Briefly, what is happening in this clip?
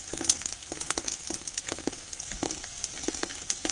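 Rain falling on a wet surface and into standing water, a dense, irregular tapping of drops with a steady hiss underneath.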